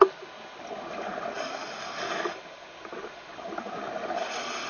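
Scuba diver's regulator breathing heard underwater: two long swells of rushing exhaled bubbles that rise and fade, with one sharp click about a quarter of a second in.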